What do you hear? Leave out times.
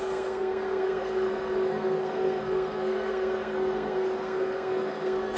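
MIG welder arc crackling and sizzling steadily over the machine's hum, as weld is built up on the head of a rusted, seized blade screw to give something to grip.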